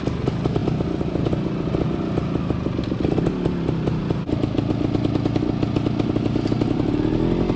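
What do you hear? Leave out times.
Trials motorcycle engine running at low speed and blipped in short bursts of throttle while the bike is ridden slowly over rocks.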